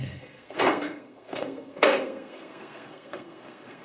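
Homemade charcoal grinder, a sliding slicer blade driven by a hand-turned wheel, chopping lumps of charcoal: two loud sharp crunching knocks about a second apart, then a fainter rattle of the mechanism.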